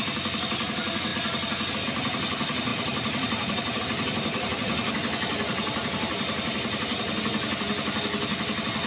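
An engine idling steadily with an even, rapid pulse.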